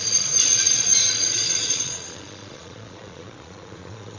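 Wheel squeal from a slow-moving SNCF X 2800 diesel railcar on curved station track. A high-pitched squeal swells about half a second in and fades out near the middle, over the steady low hum of the railcar's diesel engine.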